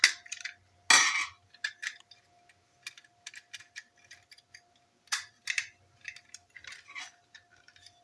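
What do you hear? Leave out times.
A small toy train coach being taken apart by hand with a thin screwdriver: a run of light clicks and taps from the tool and small plastic and metal parts.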